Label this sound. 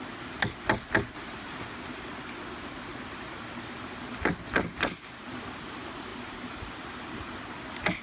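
knife batoning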